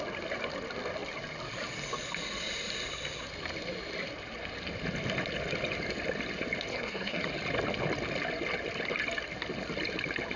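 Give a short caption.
Scuba breathing heard underwater through a GoPro housing.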